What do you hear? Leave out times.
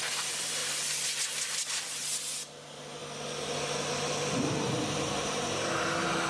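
CNC router cutting a door panel into MDF: a loud, steady hiss of the spinning bit in the board over a low hum.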